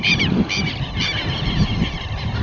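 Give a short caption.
Bird calls.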